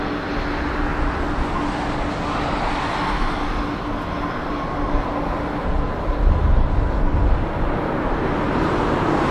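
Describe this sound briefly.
Steady vehicle engine noise, as of traffic or aircraft passing.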